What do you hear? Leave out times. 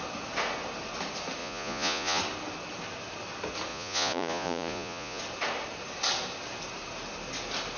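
Scattered knocks and clicks of hands working parts and the plastic sheet against a pickup truck's inner door panel.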